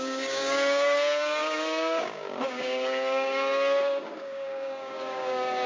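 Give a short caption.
Maserati MC12 Corsa's 6.0-litre V12 racing engine accelerating hard.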